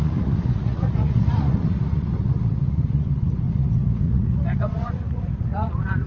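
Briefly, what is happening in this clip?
Pickup truck engines running under load and revving up and down as a stuck truck is pulled out of mud on a tow strap, the pitch rising and falling in long swells.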